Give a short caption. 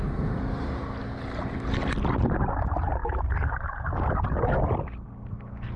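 A boat's motor running under way.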